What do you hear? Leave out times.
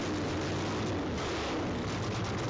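Race engine of a 1969 Camaro no-prep drag car running loud and steady at low revs, a deep even rumble as the car creeps along.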